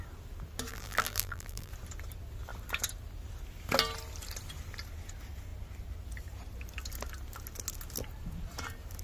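Scattered small wet clicks and squelches of disturbed water and mud over a low steady hum, with one short pitched sound about three and a half seconds in.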